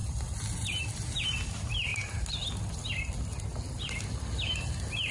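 A bird calling a short, high, downward chirp over and over, nearly twice a second, over a low outdoor rumble.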